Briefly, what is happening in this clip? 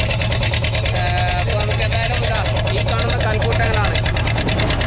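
Boat engine running steadily with a low hum and a fast, even beat, with people's voices talking over it.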